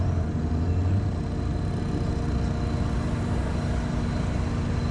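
Off-road 4x4 vehicle engine running steadily, with no revving.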